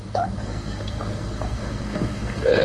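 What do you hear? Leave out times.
A man belching.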